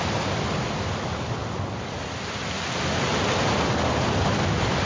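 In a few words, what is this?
rushing noise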